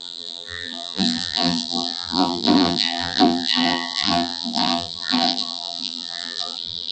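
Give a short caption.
A run of knocks and clatter against a metal pot.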